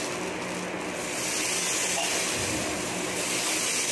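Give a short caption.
Dosa batter sizzling on a hot tawa as a ladle spreads it in circles: a soft, steady hiss that swells a few times.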